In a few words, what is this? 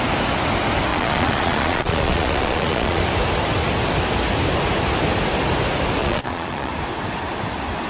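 rushing water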